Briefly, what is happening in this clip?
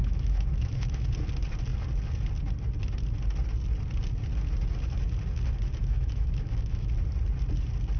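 Rain falling on a moving car and its tyres on the wet road, heard from inside the cabin: a steady hiss over a low rumble.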